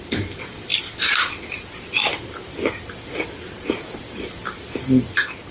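Crisp apple being bitten and chewed close to the microphone: a loud crunch about a second in and another a second later, then softer, scattered chewing clicks.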